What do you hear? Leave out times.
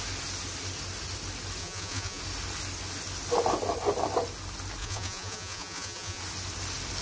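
Beef and yogurt masala sizzling and frying over a high flame in a non-stick karahi, stirred and scraped with a metal spatula, with a few light taps of the spatula on the pan; the yogurt's water is being cooked off.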